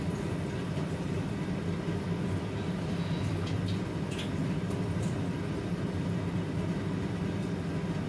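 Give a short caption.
Large aluminium pot of chicken and vegetable stock at a rolling boil on a gas stove: a steady low bubbling.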